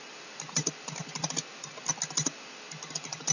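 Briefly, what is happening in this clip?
Typing on a computer keyboard: quick runs of keystrokes in uneven bursts, with short pauses between them.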